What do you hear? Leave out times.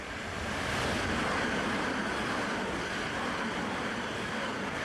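Southern electric multiple unit passing close by on the rails at speed.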